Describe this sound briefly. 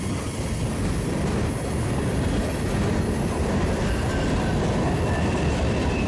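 Freight cars of a manifest train rolling by, a steady rumble and clatter of steel wheels on rail.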